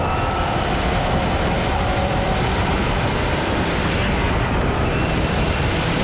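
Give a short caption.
Ford Focus RS's turbocharged 2.3-litre four-cylinder running, heard inside the caged cabin along with sharp clicks.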